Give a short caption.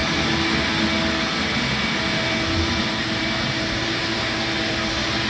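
A steady blowing machine noise, like a fan or blower, with a faint hum on top that drops in and out.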